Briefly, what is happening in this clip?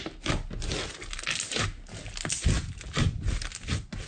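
Fingers repeatedly poking and squeezing a thick, holey slime, making a dense run of sticky clicks and pops.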